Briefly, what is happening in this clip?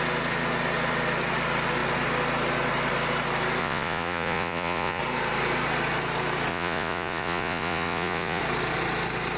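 Cub Cadet 1250 garden tractor's engine running steadily as the tractor drives across the lawn.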